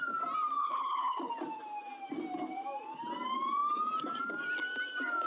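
A parade vehicle's siren wailing, its pitch falling and rising slowly about every five seconds, over the low rumble of engines.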